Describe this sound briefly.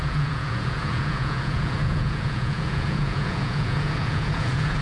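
Car driving.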